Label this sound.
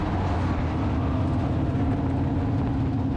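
race car engine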